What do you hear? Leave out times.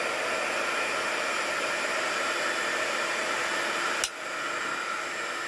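Craft embossing heat gun running, a steady rush of blown air over a constant hum, melting embossing powder on a paper flower.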